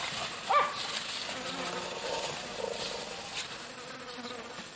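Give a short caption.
Insects in tall summer grass making a steady, high continuous buzz.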